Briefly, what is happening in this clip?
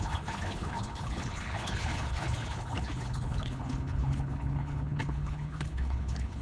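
Muddy clay slurry poured from a small plastic bucket through window-screen mesh into a plastic 5-gallon bucket: a steady liquid pour.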